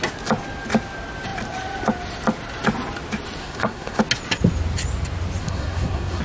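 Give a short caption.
Kitchen knife dicing an onion on a wooden cutting board.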